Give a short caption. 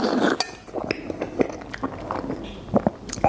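Close-miked eating of braised pig-head meat: wet chewing and lip smacks.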